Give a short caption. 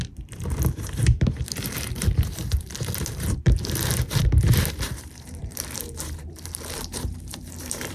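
Clear slime packed with perler beads being squeezed and pinched by hand, the beads crunching in a dense run of small clicks and crackles.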